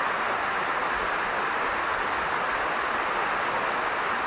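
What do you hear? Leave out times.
Steady rush of a waterfall, with a few brief low rumbles of wind on the microphone.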